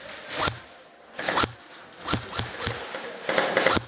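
Airsoft guns firing: sharp, irregular cracks spaced from a fraction of a second to about a second apart, bunching into a quick burst near the end.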